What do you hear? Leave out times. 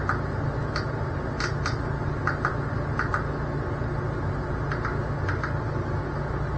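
Irregular light clicks and taps, a couple of dozen, scattered over a low steady hum.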